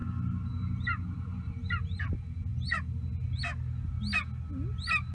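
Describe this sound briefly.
Young golden eagle calling.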